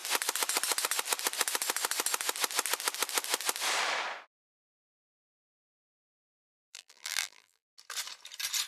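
AN-94 assault rifle firing one long full-auto burst of about ten shots a second for some four seconds, then stopping abruptly. Near the end, two short bursts of metallic clicking and clacking as the magazine is changed.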